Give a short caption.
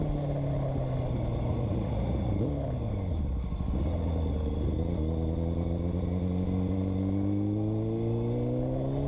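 Honda CBR600 F3's inline-four engine, heard close to its exhaust while the bike is ridden.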